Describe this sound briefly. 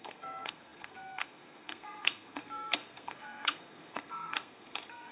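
Rotary-style dial of a wooden desk telephone being dialed, digit after digit.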